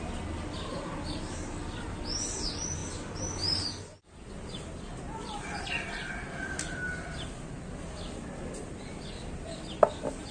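Small birds chirping over and over, faint, with a run of higher arching calls before a brief break in the sound. Near the end comes a single short, sharp knock.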